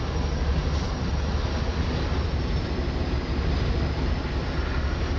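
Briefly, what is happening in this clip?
Steady road and engine noise inside a car's cabin cruising at highway speed: a loud, constant low rumble.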